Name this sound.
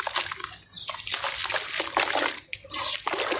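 sand pouring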